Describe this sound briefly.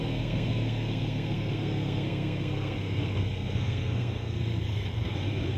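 A 1997 Kawasaki ZZR250's 248 cc parallel-twin engine running steadily while the motorcycle cruises along a street, heard fairly quietly with wind and road noise.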